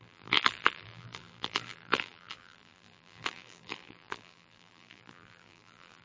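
Irregular sharp clacks and knocks of bamboo silambam staffs handled and struck during a stick-fighting drill. They are thickest in the first two and a half seconds, with a few scattered knocks after that.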